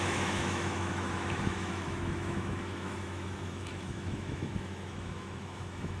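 Case IH CVX 1195 tractor running steadily while mowing with a mower-conditioner, its engine hum gradually fading as it drives away. Wind buffets the microphone.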